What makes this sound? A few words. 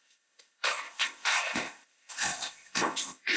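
kittens playing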